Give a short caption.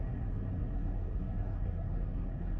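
Helicopter engine and rotor running steadily, heard from inside the cabin.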